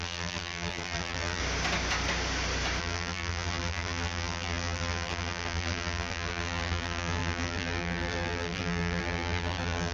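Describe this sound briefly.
Plasma cutter arc from an Everlast Power Plasma 60C on a CNC table cutting metal plate: a loud, steady hiss with a steady low hum underneath.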